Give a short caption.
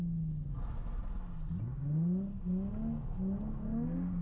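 Nissan 350Z's V6 engine revving up and down over and over as the car is drifted on wet tarmac, its pitch climbing and dropping with each stab of the throttle.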